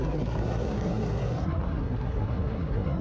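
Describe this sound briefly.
Powered parachute's engine and pusher propeller running steadily in flight.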